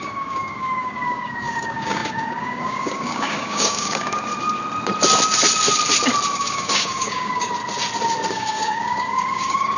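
Siren wailing, its pitch rising and falling slowly over several seconds at a time without a break. Short crunching noises on gravel cluster near the middle and are the loudest moment.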